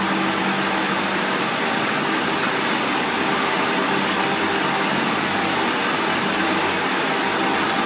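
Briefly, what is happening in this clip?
Milkotek-Hommak yogurt filling machine running: a steady motor hum over an even hiss.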